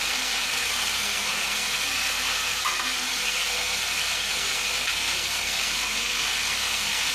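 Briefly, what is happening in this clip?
Vibratory bowl feeder running steadily, a constant mechanical buzz with hex bolts rattling against the stainless-steel bowl and feed track.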